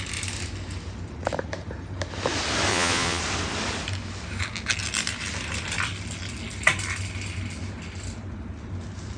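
A small plastic ball toy batted by a cat, rolling across a hard vinyl floor with a swell of rolling noise about two and a half seconds in and scattered light clicks as it bounces and is knocked about.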